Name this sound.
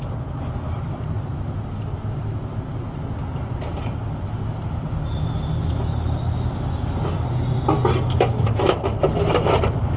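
capacitor wiring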